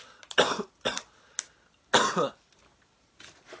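A person coughing several times from marijuana smoke: harsh coughs in the first half, trailing off into softer ones near the end.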